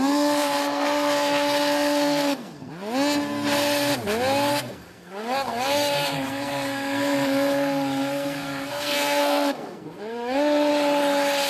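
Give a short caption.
Snowmobile engines revving hard in deep snow.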